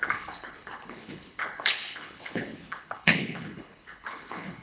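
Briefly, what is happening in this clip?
Table tennis rallies: a plastic ball clicking sharply off the bats and the table in quick, irregular runs of strikes, with short pauses between points.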